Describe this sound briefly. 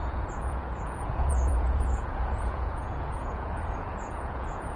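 Outdoor ambience.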